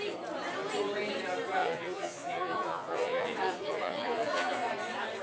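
Many voices talking at once: students' chatter, with no single clear speaker.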